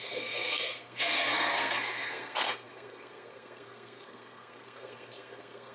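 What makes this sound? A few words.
breath noise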